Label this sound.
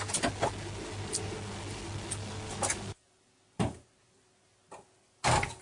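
television parts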